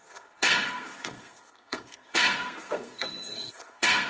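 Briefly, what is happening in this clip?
A series of sharp bangs and knocks, each ringing out briefly, from a boot kicking a rooftop dome skylight.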